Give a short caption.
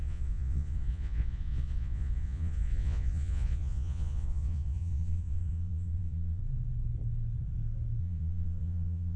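Car driving: steady engine and road rumble.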